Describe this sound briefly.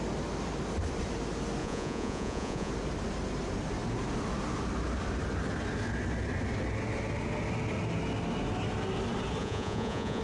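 Inside a historic Konstal tram under way: steady running noise of the wheels on the rails.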